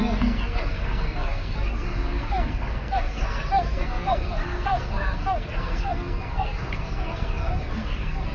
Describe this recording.
Walking into the park entrance, Binaural recording, Zoom H6+ Soundman OKM II